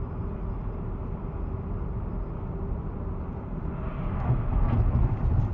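Steady road and engine noise inside a moving car, picked up by a dashcam on a highway. It grows louder for a second or two about three and a half seconds in.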